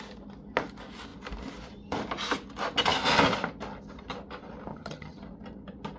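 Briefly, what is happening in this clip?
Clear plastic blister packaging and wrapping crinkling and rustling under the hands in irregular bursts.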